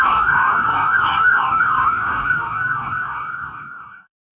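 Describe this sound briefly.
Police siren in a fast yelp.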